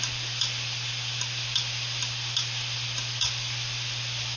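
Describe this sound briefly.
Opened Samsung hard disk drive running.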